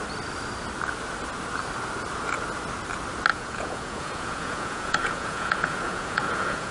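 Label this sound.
handling noise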